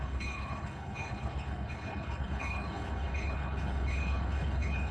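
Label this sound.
freight train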